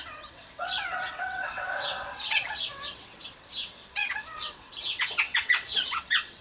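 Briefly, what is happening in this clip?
Pet parrot chirping and chattering in many short, sharp chirps and quick trills, with a brief lower warbling call late on.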